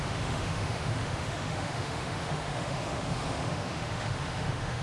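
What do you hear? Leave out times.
Ocean surf breaking and washing over rocks.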